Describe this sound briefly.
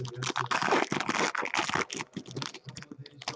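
Foil wrapper of a baseball card pack crinkling and tearing as it is ripped open by hand.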